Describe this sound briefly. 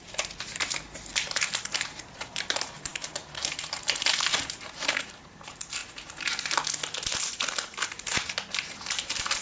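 Crinkly plastic wrapper of a wafer bar being crumpled and pulled open by hand.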